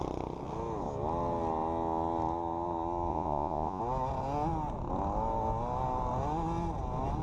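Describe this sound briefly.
Small youth motocross dirt bike engine revving up and down over and over as the rider works the throttle and gears, with wind buffeting the camera microphone.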